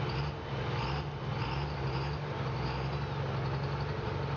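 Pro stock diesel pulling truck's engine running steadily and loud, with a wavering high whistle over it.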